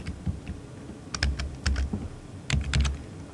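Keys tapped on a computer keyboard in a few short groups of clicks as a number is typed into a field.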